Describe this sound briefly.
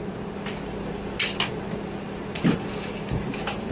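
Scattered light clicks and scrapes of parts being handled and fitted on a Reximex Throne PCP air rifle during reassembly.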